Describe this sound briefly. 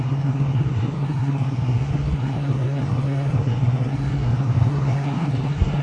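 A motor vehicle engine running at a steady pitch.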